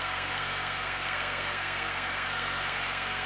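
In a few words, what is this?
machine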